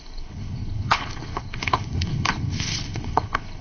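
Loose rocks knocked off a basalt cliff clattering down the rock face: a few sharp, separate knocks spread over a couple of seconds over a low rumble.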